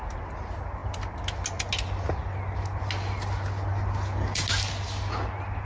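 An air rifle shot: a pair of sharp cracks close together about four and a half seconds in, consistent with the shot and the pellet striking a metal field target. A few lighter clicks come a second or two earlier.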